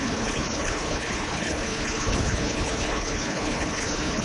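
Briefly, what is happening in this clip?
A horizontal hydraulic waste-paper baler line running: a steady machine hum from its motors and hydraulic pump.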